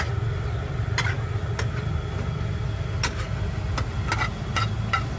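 Metal spatula clinking and scraping against a frying pan as noodles and vegetables are stir-fried. The strikes come irregularly, about every half second to second, over a steady low hum.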